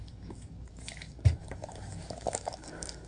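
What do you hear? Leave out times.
Latex-gloved hands rubbing and kneading close to the microphone, a steady run of small rubbery crackles and squeaks.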